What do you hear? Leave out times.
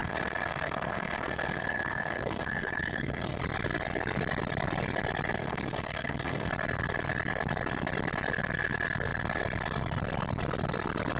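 Helicopter engine and rotor noise heard from inside the cabin in cruising flight: a loud, steady drone with a high whine that comes and goes.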